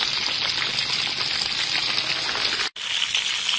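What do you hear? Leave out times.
Flour-coated chicken drumsticks deep-frying in hot oil: a dense, steady sizzle.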